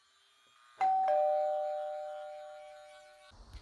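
Two-note ding-dong chime like a doorbell: a higher note struck about a second in, then a lower one just after. Both ring out and fade, then cut off abruptly near the end.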